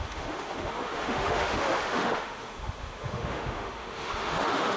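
Small sea waves washing onto a sandy beach, rising and falling in three swells, with wind rumbling on the microphone.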